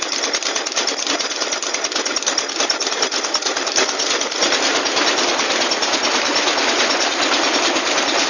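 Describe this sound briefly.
Engine-driven tubewell pump running with a rapid, steady knocking beat, and water gushing hard from the outlet pipe into the channel.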